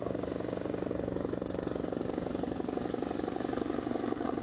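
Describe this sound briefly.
Helicopter taking off and climbing toward the listener, its rotor and engine sound growing steadily louder.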